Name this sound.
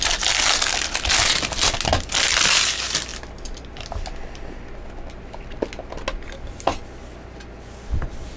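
card pack wrapper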